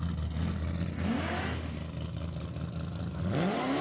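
Supercharged street car engine idling loudly, blipped up in revs twice: briefly about a second in and harder near the end.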